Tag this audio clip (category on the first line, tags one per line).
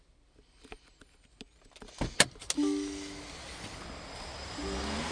Soundscapes > Urban
car
carpark
parking